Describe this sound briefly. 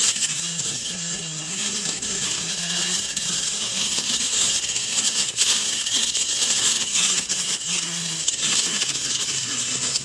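Motorcycle engine running under changing throttle, its pitch rising and falling again and again, with heavy wind noise rushing over the microphone at road speed.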